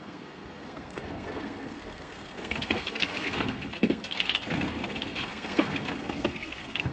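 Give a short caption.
Wind and water noise on a small boat at sea.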